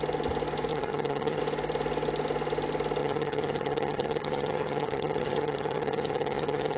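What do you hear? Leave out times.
Film projector running: a steady mechanical whirr with a fast, even clatter and a low hum.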